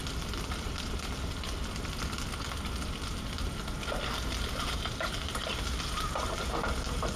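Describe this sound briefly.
Slices of ham sausage sizzling in a small thin-walled pan on a portable gas cooker, the fat frying at a steady hiss. Scattered short clicks and scrapes as the slices are turned in the pan.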